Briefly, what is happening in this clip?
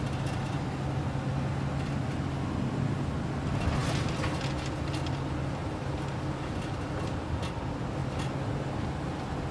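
Steady in-cabin road noise from a car driving at road speed: engine and tyre drone with a constant low hum, and a few brief louder swells.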